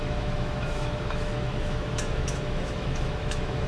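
Wooden spatula scraping cooked vegetables out of a steel wok into a glass bowl, a few light scrapes and ticks about two seconds in and again near the end, over a steady low hum.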